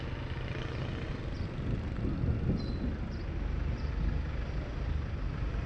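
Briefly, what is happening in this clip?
Street traffic: a steady low engine rumble of passing motor vehicles.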